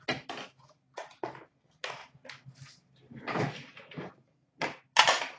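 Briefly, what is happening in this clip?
A sealed hockey card box being opened by hand: packaging sliding, scraping, tapping and clicking in quick irregular handling sounds.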